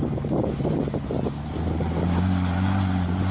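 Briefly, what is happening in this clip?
Rock-crawling Jeep's engine running under load as it climbs.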